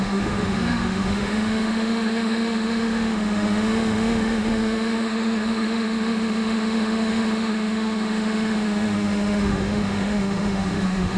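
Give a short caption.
Quadcopter motors and propellers buzzing in flight, heard from the camera mounted on the craft: a steady hum whose pitch wavers slightly with throttle.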